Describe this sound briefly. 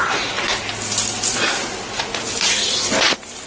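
Soft grass broom sweeping a tiled floor in a few short swishing strokes.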